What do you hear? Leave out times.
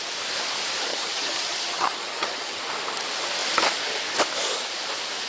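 Wind rumble on the microphone cuts off as the bike comes to a stop, leaving a steady hiss. Scattered sharp clicks and knocks follow as the camera is handled and moved against clothing.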